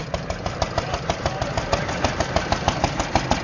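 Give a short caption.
Antique stationary gas engines running belt-driven machinery.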